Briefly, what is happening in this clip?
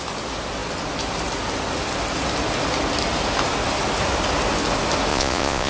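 Steady rain falling, with scattered individual drops ticking, fading in and growing gradually louder.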